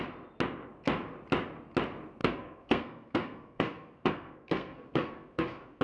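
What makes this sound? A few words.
drill dumbbells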